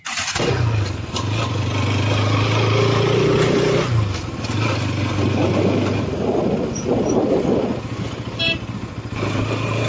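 Motorcycle engine running steadily while being ridden, heard from the rider's seat. It starts abruptly about half a second in, eases off briefly around four seconds in, then picks up again.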